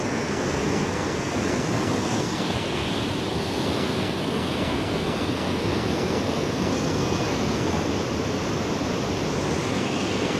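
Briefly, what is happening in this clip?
Canal water rushing through the open sluice gates of a brick regulator, a steady loud noise of churning white water.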